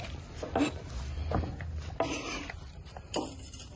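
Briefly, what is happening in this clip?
Knife blade scraping and tapping on a wooden cutting board as chopped onion is swept off into a plastic bowl of minced beef, in scattered short knocks.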